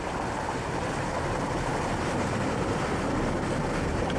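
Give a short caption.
A Toyota Land Cruiser Prado SUV wading through a shallow river: steady rushing and splashing of water at the wheels.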